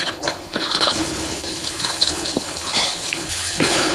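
A metal spoon mixing a grated-coconut and spice stuffing in an aluminium plate, with scattered light clinks and scrapes of spoon on metal.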